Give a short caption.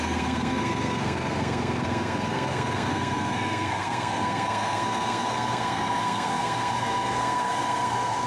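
Mitsubishi Fuso tanker truck's diesel engine pulling slowly uphill under load, a steady heavy drone with a steady high whine over it.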